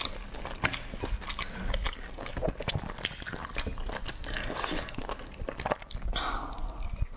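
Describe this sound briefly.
Close-miked chewing and lip-smacking of soft boiled dumplings dipped in chili oil, with many short mouth clicks and smacks.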